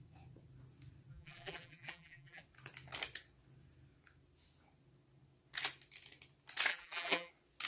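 Clear plastic magnetic building tiles clicking and clattering as triangle pieces are handled and snapped together. The clicks come in scattered clusters, the loudest about two-thirds of the way through.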